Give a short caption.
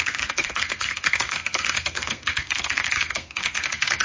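Fast, continuous typing on an AV3 mechanical keyboard with stock Zeal Clickiez switches, an FR4 plate and XMI keycaps.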